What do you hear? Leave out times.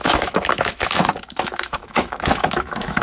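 Clear plastic bag crinkling and crackling in a dense run of sharp rustles as an action figure is pulled out of it by hand.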